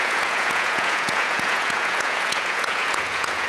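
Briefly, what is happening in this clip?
Large audience applauding steadily, a dense clapping with a few single claps standing out.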